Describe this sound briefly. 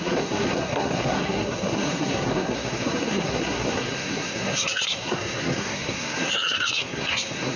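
Wind rushing over an action camera's microphone and tyre noise as an electric bike rides fast on a paved trail.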